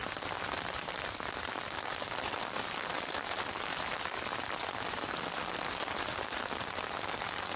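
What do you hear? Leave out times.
Steady rain falling on open water: a dense, even hiss of countless small drops striking the surface.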